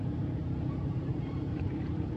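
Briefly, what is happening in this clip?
A motor running steadily, a continuous low drone.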